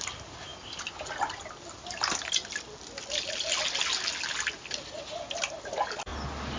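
Fertiliser solution poured from a small plastic scoop, trickling faintly onto soil. About two-thirds of the way in it gives way to a faint steady low hum.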